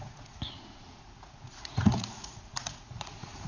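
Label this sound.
cardboard box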